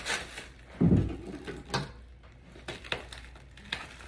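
Clear plastic stretch wrap on a shipping box crinkling as it is handled and cut with scissors, in scattered short crackles and snips. A low thump comes about a second in.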